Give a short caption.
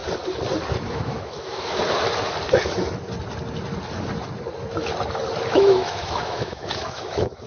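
Wind buffeting the microphone over shallow sea water lapping against a concrete seawall.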